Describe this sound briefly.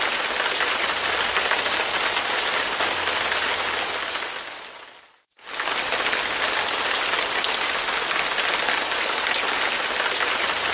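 Steady rain: a dense, even hiss with scattered sharp drop ticks.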